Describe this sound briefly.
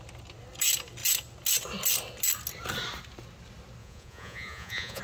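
Hand ratchet wrench clicking in short runs of quick clicks with pauses between them, as the two screws holding a BMW B48's high-pressure fuel pump are loosened evenly.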